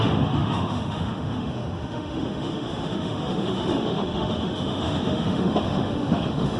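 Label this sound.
freight train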